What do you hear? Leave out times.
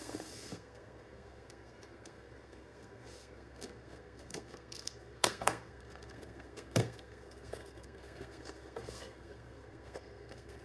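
A plastic box cutter slitting the packing tape on a cardboard box, with scrapes and two short rasping tears.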